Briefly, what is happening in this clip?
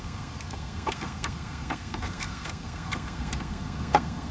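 Scattered small clicks and taps of hands fitting a car door speaker and its screws, over a steady low rumble.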